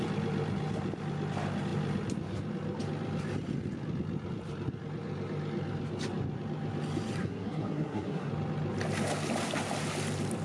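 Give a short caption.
Outboard motor idling steadily under the boat's hull, with scattered light clicks and knocks on top.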